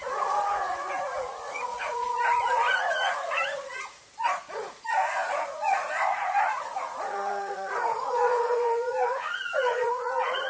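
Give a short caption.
A pack of hunting dogs baying and howling on a fox's trail, several voices overlapping.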